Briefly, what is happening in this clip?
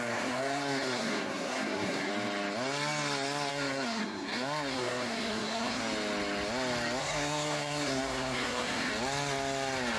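Petrol chainsaw cutting through a rotten wooden antenna pole. Its engine pitch keeps dipping under load and climbing back.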